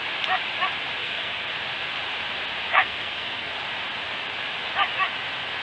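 Short distant animal calls over steady outdoor hiss: a pair about half a second in, a single louder call near the middle, and another pair near the end.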